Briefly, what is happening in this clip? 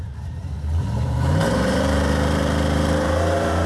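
A car engine running low at idle.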